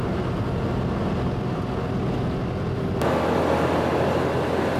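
A gasoline car engine running steadily, then, about three seconds in, a diesel car engine running, louder and with more upper-range noise: a side-by-side comparison of the two engines' running noise.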